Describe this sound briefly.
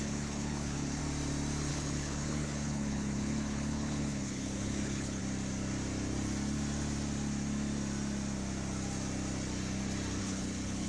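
Kawasaki KVF 750 Brute Force ATV's V-twin engine running steadily as the quad rides along a dirt trail.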